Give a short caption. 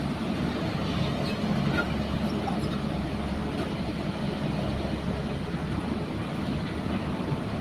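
JCB crawler excavator's diesel engine running steadily, with the clatter of its steel tracks as it moves and turns. A few sharper clanks stand out.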